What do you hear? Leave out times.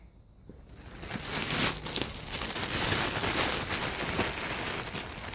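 Dry fallen leaves rustling and crackling as they are disturbed and stepped through.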